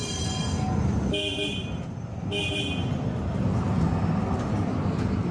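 Düwag M6 tram passing close by with a steady running noise, a high squeal at the start, then two short pitched warning toots a second or so apart, about one and a half seconds in.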